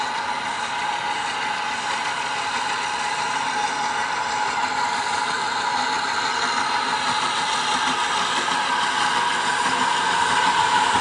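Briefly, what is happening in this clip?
Hunslet 14-inch saddle tank steam locomotive running toward the listener, growing steadily louder. A steady high whine of several tones runs through it.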